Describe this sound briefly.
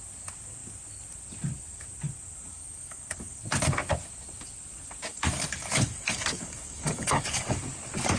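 A wet gill net being paid out over the side of a wooden dugout canoe.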